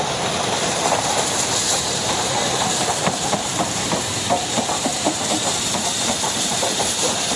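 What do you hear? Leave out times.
BR Standard Class 7 'Britannia' steam locomotive 70013 Oliver Cromwell passing with its cylinder drain cocks open.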